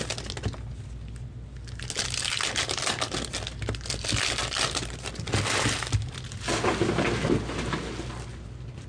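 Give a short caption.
Foil wrappers of Topps Chrome baseball card packs crinkling and tearing as packs are ripped open and handled, in repeated bursts.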